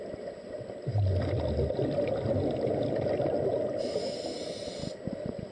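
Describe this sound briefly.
Steady muffled underwater bubbling and rushing air from air-fed sea-walk diving helmets venting bubbles.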